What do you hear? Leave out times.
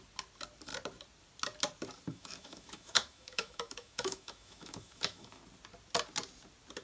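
Irregular light clicks and taps of a plastic looming hook against the pegs of a plastic Rainbow Loom as rubber bands are lifted and looped over.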